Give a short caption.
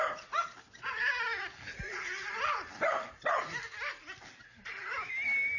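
Yorkshire terrier yipping and barking over and over while it plays with a person's hand.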